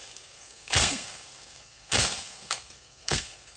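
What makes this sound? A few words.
chopping tool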